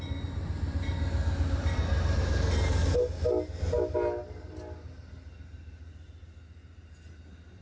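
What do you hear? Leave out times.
Amtrak passenger train rolling past on the tracks, its wheels and cars making a steady rumble.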